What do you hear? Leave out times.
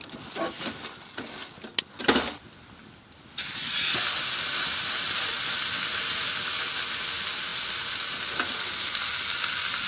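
Food frying in a hot pan.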